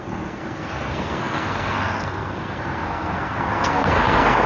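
A car approaching along the street, its tyre and engine noise rising steadily and loudest near the end as it comes close.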